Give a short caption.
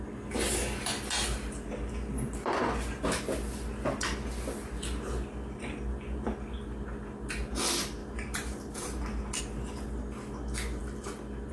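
Metal spoon clinking and scraping against a ceramic bowl of rice and stew, and the bowl being set down on the table, in scattered clicks and knocks.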